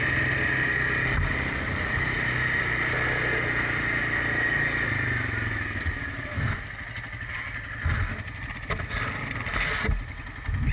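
ATV engine running steadily while riding, its note fading about six and a half seconds in as the quad slows. After that come scattered knocks and bumps.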